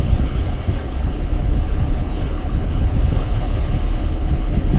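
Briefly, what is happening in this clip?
A van's engine and road noise heard from inside the cab as it rolls slowly forward, a steady low rumble.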